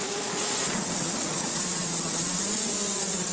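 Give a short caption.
KZ2 shifter kart's 125cc two-stroke engine heard onboard at racing speed, its loud note climbing and dropping again and again as it is driven hard around the circuit.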